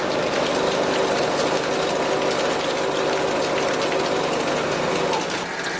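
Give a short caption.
CNC turning center's live milling tool cutting metal.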